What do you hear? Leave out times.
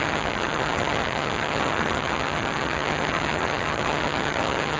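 Loud, steady static hiss that cuts in abruptly and runs on unchanged, with no speech or other sound over it.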